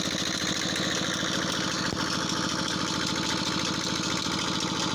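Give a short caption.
Ghazi 16 hp single-cylinder diesel engine running steadily, driving a belt-driven water pump.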